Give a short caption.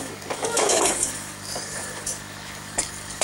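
Hard plastic toy pieces clattering and knocking as a small child handles a toy playset: a string of sharp clicks and knocks.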